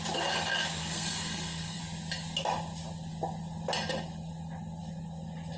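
Utensils knocking and clinking against a large metal cooking pot as a bowl of ingredients is emptied in and stirred: a handful of sharp clinks spread over the first half, with a steady low hum beneath.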